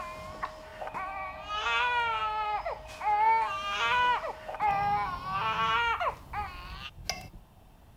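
Baby crying in repeated rising and falling wails that stop about six and a half seconds in. A single click follows, and near the end chiming tones begin.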